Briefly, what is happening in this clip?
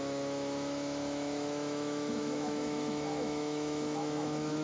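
Portable fire-sport pump's petrol engine running flat out at a steady high pitch while it pumps water through the attack hoses.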